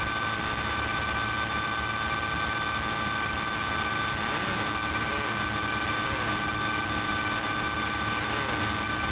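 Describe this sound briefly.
Piper Cherokee's piston engine and propeller droning steadily in flight, heard inside the cabin.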